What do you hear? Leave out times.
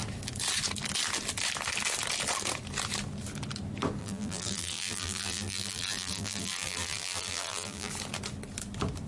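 Plastic trading-card packaging crinkling and tearing in irregular bursts, with a few short pauses, as card packs and wrappers are handled and opened.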